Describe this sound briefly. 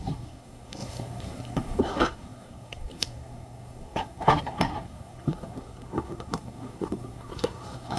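Foil trading-card pack wrapper crinkling as it is torn open by hand, and cards rustling and sliding as they are handled, in irregular bursts with small clicks.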